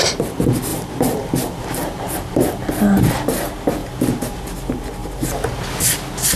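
Eraser rubbing over watercolour paper in short, irregular strokes, erasing excess pencil lines from the sketch. The strokes are louder and quicker near the end.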